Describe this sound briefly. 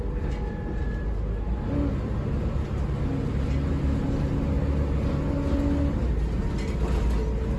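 Volvo B7TL double-decker bus with an Alexander Gemini body heard from the lower deck under way: its six-cylinder diesel and driveline run with a steady low rumble and a faint whine, against road noise.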